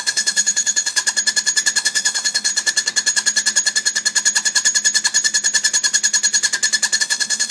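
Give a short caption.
Home-made fly cutter spinning in the chuck of an Atlas metal lathe, taking an interrupted facing cut across a quarter-inch steel strap-iron bracket: a rapid, even clatter with a steady high ring.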